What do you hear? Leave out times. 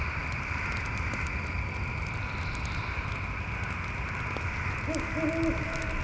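An owl hooting in series of several low hoots.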